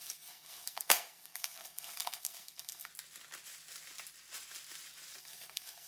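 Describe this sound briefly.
Wrapping on a package of trading cards being crinkled and pulled open by hand: a run of irregular crinkles and crackles with a few sharper snaps.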